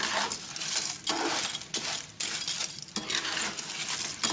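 Clam shells clattering and clinking against a stainless steel wok and a metal spatula as the clams are stir-fried, in repeated scoops with short pauses between them.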